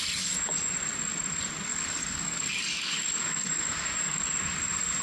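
Steady high-pitched insect whine over a soft hiss, with two brief rustles, one right at the start and one about three seconds in.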